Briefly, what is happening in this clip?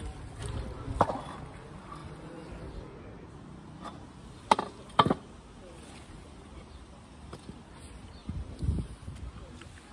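A metal scaffold tube on a magnet being hauled out of the canal and over the concrete edge.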